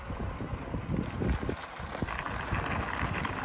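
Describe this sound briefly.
Wind buffeting the microphone of a camera on a moving mountain bike, with the crackle of tyres rolling over a gravel trail and small rattles of the bike.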